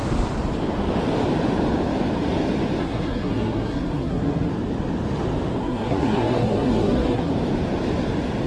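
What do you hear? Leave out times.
Ocean surf breaking and washing up a sandy beach, a continuous rush that swells each time a wave breaks.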